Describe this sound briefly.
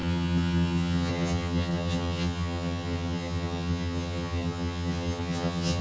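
Steady low kitchen hum as a pot of water heats on an induction hob, with a few light clicks and plastic-bag crinkles from a bag of dry macaroni being handled.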